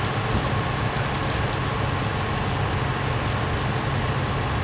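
Fire apparatus diesel engine idling, a steady low rumble with a faint even whine above it.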